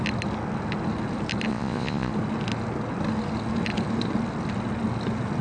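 Bicycle rolling along a paved street: a steady noise of tyres and moving air with a low hum, broken by irregular sharp clicks and rattles.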